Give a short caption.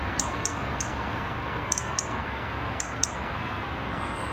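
Birds calling: short, very high clicks and calls in quick clusters of two to four, with a few brief chirps in between, over a steady background rush.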